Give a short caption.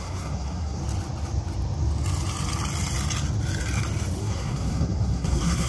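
A steel hand edging trowel scraping along the wet edge of a freshly poured concrete slab in repeated strokes, rounding and smoothing the edge.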